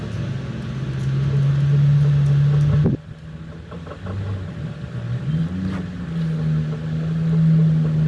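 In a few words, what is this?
vehicle engine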